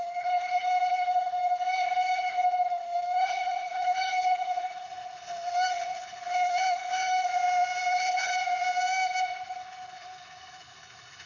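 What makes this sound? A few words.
steam whistle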